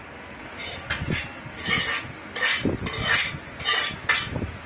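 A run of short, irregular scraping and rubbing noises, about eight in all, the loudest in the middle stretch.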